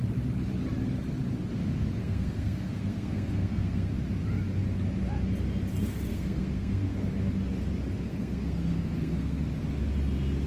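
A steady low rumble of engine noise, with a low hum running under it.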